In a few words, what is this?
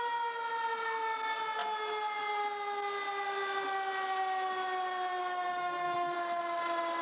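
siren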